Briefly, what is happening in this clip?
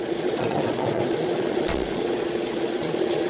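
Pan of chicken wings cooking with a steady sizzle and bubbling over a low hum.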